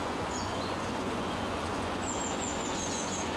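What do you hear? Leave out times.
Small birds chirping in short high calls, in a few bursts, over a steady even hiss of outdoor background noise.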